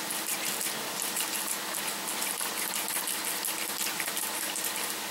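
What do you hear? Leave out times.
Siamese cat chewing a meadow vole: faint, irregular wet clicks and smacks from its mouth working on the prey.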